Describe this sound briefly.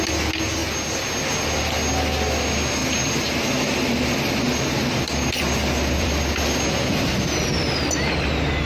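Steady rushing background noise with a low hum, broken by a few sharp metal clicks of tools and parts as the crankshaft bearing caps of a stripped engine block are handled.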